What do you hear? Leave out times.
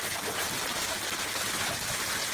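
Hailstones falling hard onto pavement, lawn and parked cars: a steady, dense clatter of countless small sharp impacts over a rushing hiss.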